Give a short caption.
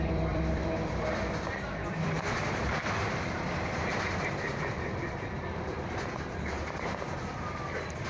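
Inside an Orion VII hybrid-electric transit bus under way.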